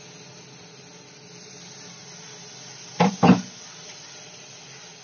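Two quick clunks of kitchenware, close together about three seconds in, over a steady faint hiss.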